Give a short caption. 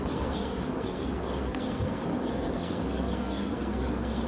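Outdoor ambience of birds chirping, many short high chirps throughout.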